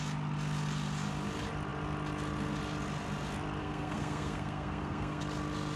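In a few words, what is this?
tyre buffer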